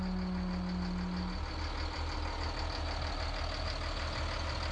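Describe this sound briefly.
Twin Caterpillar 3126 inline-six marine diesels idling, heard loudly through the open engine-room hatch with a steady pulsing rumble.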